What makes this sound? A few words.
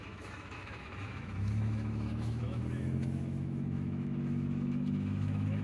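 engine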